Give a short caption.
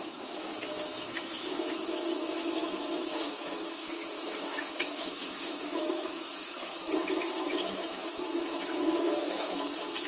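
Kitchen tap running in a steady stream into a stainless steel sink, splashing over a maroon-bellied conure bathing under it in a hand, with scattered small splashes and drips.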